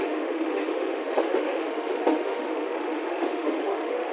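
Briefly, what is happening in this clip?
Passenger train rolling along the track.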